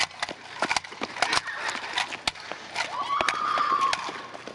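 A quick, irregular string of sharp clicks and knocks, with a person's long yell about three seconds in.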